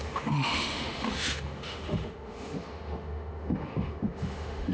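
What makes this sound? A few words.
kayak hull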